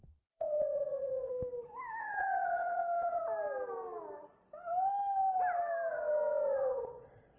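A corgi howling: two long howls, each sliding slowly down in pitch, with a short break about halfway through.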